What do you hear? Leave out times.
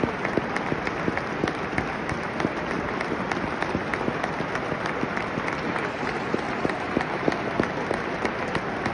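Large football stadium crowd applauding: a steady mass of many overlapping hand claps.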